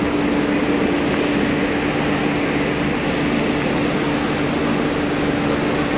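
Steady mechanical drone of a passenger train standing at a station platform, its running machinery giving a constant hum under an even hiss.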